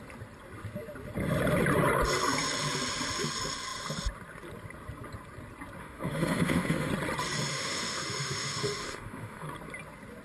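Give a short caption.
Scuba diver breathing through a regulator underwater in a slow, even cycle.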